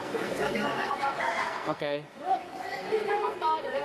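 Overlapping chatter of several people talking at once in a large hall with echoing walls.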